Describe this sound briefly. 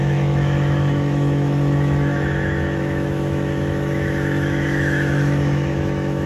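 Kärcher K4 electric pressure washer running, its motor and pump giving a steady hum under the hiss of the spray jet.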